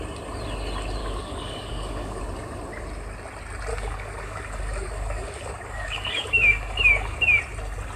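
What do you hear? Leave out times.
The pod's forest-and-nature ambience soundtrack playing through its speakers: recorded birds chirping over a steady background of running water.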